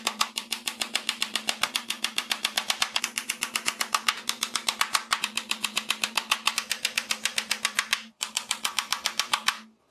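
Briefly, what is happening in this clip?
Power screwdriver driving screws into plywood: a motor hum with fast, even rattling impacts. It comes in bursts.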